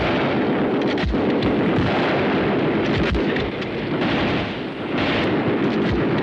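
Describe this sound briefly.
Battle sound.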